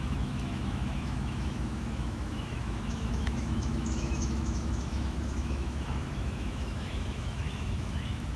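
Wild birds calling, with a quick run of short high chirps about three seconds in and a few fainter calls later, over a low steady rumble.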